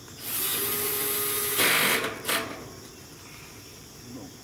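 Cordless drill/driver driving a sheet-metal screw into a grill panel: a steady whine for about a second and a half, then a louder, rougher burst and a short blip. Two sharp clicks near the end.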